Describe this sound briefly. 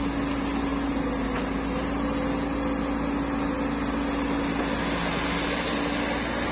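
Caterpillar E120B hydraulic excavator's diesel engine running steadily with a constant drone as it digs and loads.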